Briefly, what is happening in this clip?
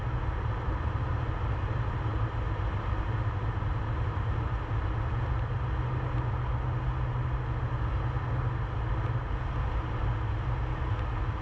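Air Tractor 502XP's turboprop engine and propeller running steadily in flight, heard from inside the cockpit: a loud, deep, unchanging engine noise.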